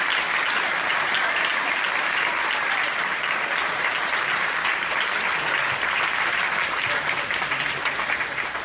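Large audience applauding: dense, sustained clapping, easing off slightly near the end.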